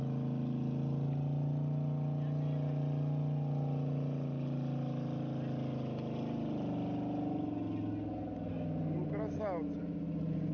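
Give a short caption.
Off-road 4x4's engine held at high revs under load while it is driven through deep mud with its wheels spinning.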